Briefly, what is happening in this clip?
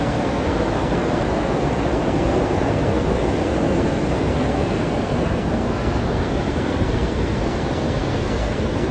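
Mountain creek rushing steadily over boulders and cobbles, an even, unbroken wash of water noise.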